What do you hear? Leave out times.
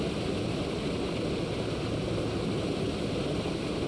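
Steady, even rushing noise with no distinct sounds standing out.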